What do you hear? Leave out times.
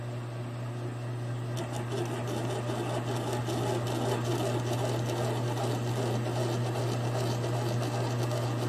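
Drill press motor running steadily while a twist drill bores into a brass rod.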